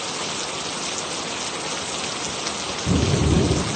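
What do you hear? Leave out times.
Steady rain falling, an even dense patter.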